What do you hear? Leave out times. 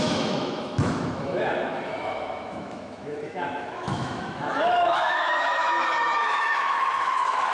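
A volleyball rally in a gym hall: a few sharp hits on the ball ring out in the hall, mixed with players' shouts.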